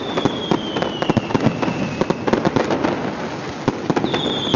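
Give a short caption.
Mascletà: a dense, unbroken barrage of firecracker and salute bangs.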